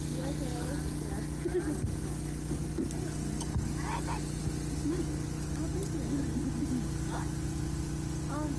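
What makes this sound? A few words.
grill sizzle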